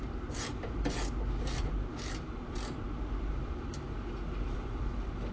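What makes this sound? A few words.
ratchet wrench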